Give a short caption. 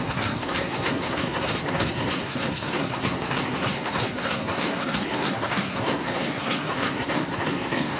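Motor-driven blacksmith power hammer running steadily, its ram pounding a red-hot steel ship's engine valve flat on the anvil in rapid, even blows.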